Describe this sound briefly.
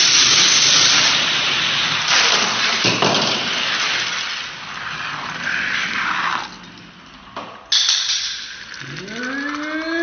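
Die-cast toy cars let go from a starting gate and rolling down a long plastic track.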